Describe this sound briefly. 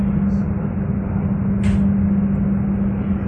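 Moving passenger train heard from inside the coach.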